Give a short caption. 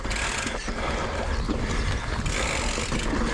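Electric mountain bike being ridden over rough ground: the bike rattles with irregular clicks and knocks over a constant rolling noise, with low wind rumble on the chest-mounted microphone.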